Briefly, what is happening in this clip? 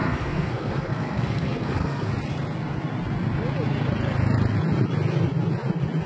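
Steady street traffic noise from motorbikes on the road, mixed with indistinct voices.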